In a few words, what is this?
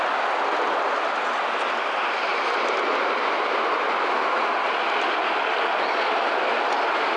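background noise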